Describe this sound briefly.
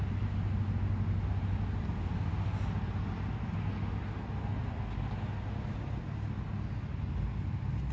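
A low, engine-like hum that steps up and down in pitch.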